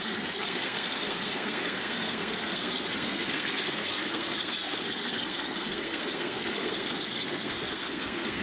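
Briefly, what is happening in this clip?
A miniature steam railway train running along the track, heard from the carriages: a steady running noise of wheels on rail.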